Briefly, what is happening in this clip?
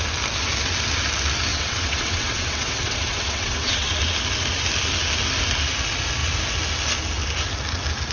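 Bacon strips sizzling steadily as they fry in a hot pan, with a steady low hum underneath.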